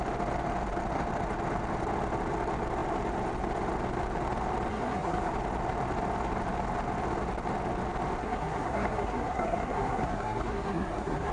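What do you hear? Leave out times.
Car engine and road noise heard from inside the cab while cruising at a steady speed: a constant hum with no change in pace.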